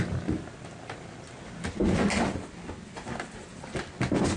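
Bengal kittens scrabbling and bumping on a carpeted cat-tree bed while they play. A few short soft knocks and scuffles come at the start, about two seconds in, and again near the end.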